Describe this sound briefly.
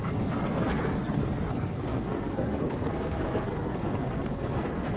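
Steady wind rush buffeting the microphone of a phone filming from a moving vehicle in street traffic, mixed with road noise.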